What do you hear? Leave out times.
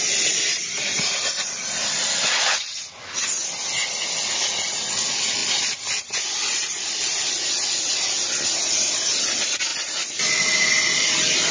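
Vacuum cleaner running with a steady suction hiss as its nozzle is worked over a rubber car floor mat, picking up grit and seed shells. The sound dips briefly several times.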